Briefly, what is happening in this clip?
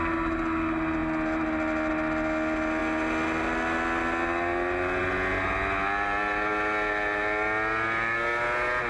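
2008 Yamaha R6 inline-four engine at high revs, heard on board during a race lap.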